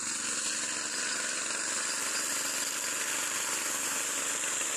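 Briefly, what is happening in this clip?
Small petrol engine on a walk-behind brush cutter running steadily while its spinning blades cut through weeds and saplings.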